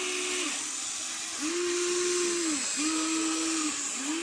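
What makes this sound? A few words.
RC excavator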